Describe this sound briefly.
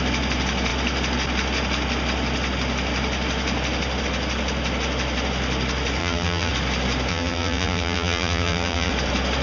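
Tractor engine running steadily, driving a boom-mounted hydraulic brush trimmer whose toothed cutter bar is working through brush, with a constant low hum and a dense mechanical rattle.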